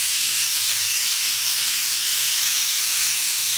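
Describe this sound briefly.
Air-fed spray gun spraying Raptor bedliner in a thin coat.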